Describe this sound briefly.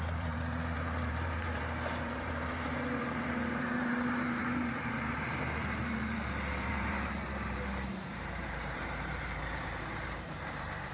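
Diesel engine of a 1998 Moxy Douglas MT 30 R articulated dump truck running with a steady low note.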